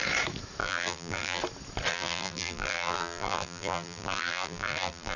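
Plastic spatula scraping ground spice paste out of a wooden mortar into a cooking pot, in repeated short scraping strokes.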